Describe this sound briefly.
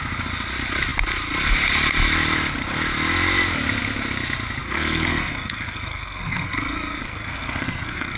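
Dirt bike engine running under way, its pitch rising and falling as the throttle is worked, with a few sharp clacks.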